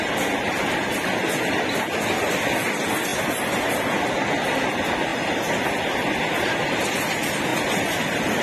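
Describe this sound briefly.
Steady loud rumble and clatter of a freight train's covered goods wagons rolling past on the near track, steel wheels on rail, with sharp clicks now and then.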